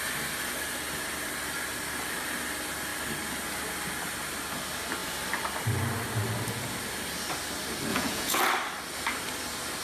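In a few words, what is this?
filling machine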